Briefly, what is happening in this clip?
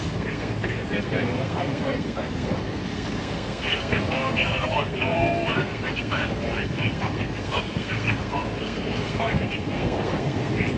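Strong wind buffeting the microphone over sea noise aboard a sailboat, with a handheld VHF radio's voice traffic coming through in broken snatches.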